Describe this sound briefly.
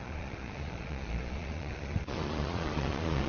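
Surf washing up on a sandy beach: a steady rush of waves with wind on the microphone.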